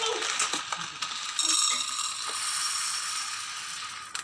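Dry split moong dal pouring from a steel measuring cup into a metal pressure cooker, the grains rattling and hissing against the pot.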